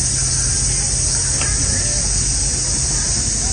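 Cicadas buzzing in a steady, high-pitched summer chorus, with a low steady hum beneath.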